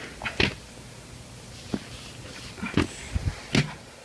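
Handling noise: a few scattered taps and knocks as plush toys and paper sheets are moved about on a wooden surface, the sharpest one near the end.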